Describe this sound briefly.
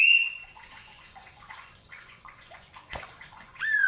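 Caged common iora (sirtu) singing.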